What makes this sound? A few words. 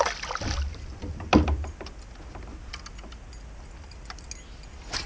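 kayak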